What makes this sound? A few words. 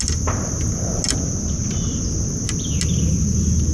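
wind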